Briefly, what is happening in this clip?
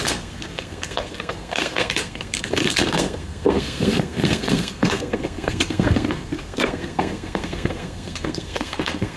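A cardboard box being handled and taped shut: scattered rustles, taps and crinkles of the cardboard and packing tape.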